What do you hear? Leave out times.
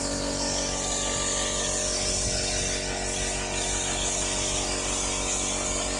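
Gravity-feed spray gun hissing steadily as it sprays thick latex paint, over the steady hum of a small electric air compressor running.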